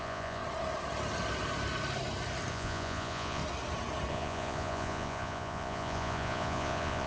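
Motorbike running at a steady, even pace, heard from the rider's seat, with a steady hiss of wind and road noise over it.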